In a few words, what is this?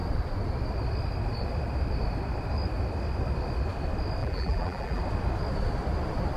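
insect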